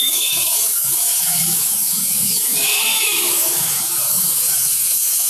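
Compressed-air spray gun hissing steadily as it sprays the final finish coat onto a carved wooden door.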